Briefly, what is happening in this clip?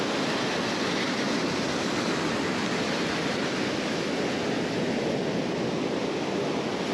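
Steady wash of surf breaking on the shore.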